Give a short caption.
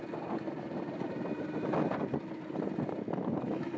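Suzuki LT80 quad's small two-stroke single-cylinder engine running steadily while it is ridden.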